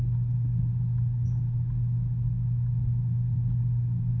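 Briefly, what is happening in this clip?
A steady low hum.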